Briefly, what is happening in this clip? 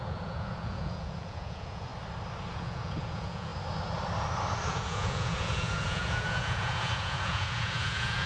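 Boeing 737-700's CFM56-7B turbofan engines at take-off power.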